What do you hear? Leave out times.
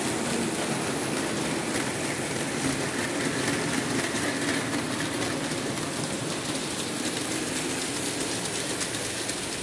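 Märklin H0 model train running on the layout's metal track: a steady whirr and rattle of the small motor and wheels on the rails.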